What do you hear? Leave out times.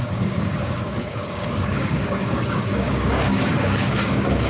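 Plastic pipe cutting machine on an extrusion line running with a steady hum.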